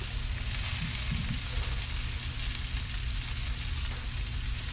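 Chicken quarters sizzling on a gas grill, a steady hiss, over a steady low rumble.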